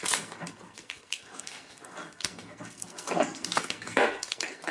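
Plastic Mashems blind-bag capsule being handled and twisted open: a run of small clicks and crinkles, with two louder sounds about three and four seconds in.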